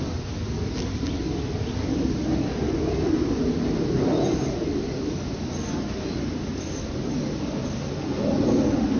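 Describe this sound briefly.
Summer woodland ambience: insects calling in short, high, rapidly pulsed chirps again and again, over a low rumble that swells and fades.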